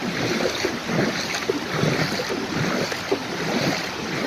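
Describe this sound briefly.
Someone wading through shallow, muddy floodwater on a road: irregular sloshing splashes of the legs over a steady rush of water.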